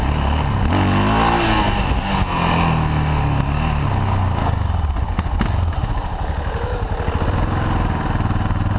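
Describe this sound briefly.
Motorcycle engine running while being ridden, its revs rising and falling several times as it accelerates and eases off, over a steady low rumble.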